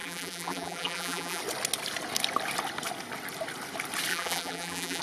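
Shallow muddy water splashing and trickling as hands grope in it and lift a fish out, with many small quick splashes and drips.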